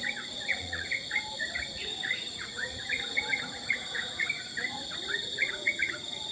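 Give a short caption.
Morning chorus of birds: many rapid, repeated high chirps with fainter lower warbling notes, over a steady high-pitched drone of insects.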